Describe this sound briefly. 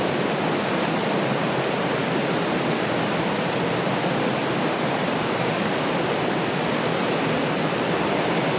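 Water rushing steadily along the floor of a stone-lined mine drainage culvert: an even, unbroken rush of flow.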